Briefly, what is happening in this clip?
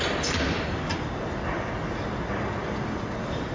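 Subway station ambience: a steady rumbling noise.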